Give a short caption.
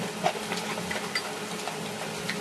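Pork neck, mushrooms and onion sizzling steadily on a hot grill pan.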